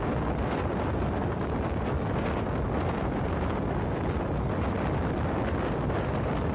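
Loud, steady wind buffeting the microphone held out of a moving train's window, over the low rumble of the train running along the track.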